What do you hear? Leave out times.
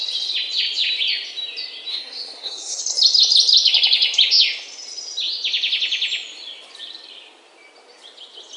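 Birds singing.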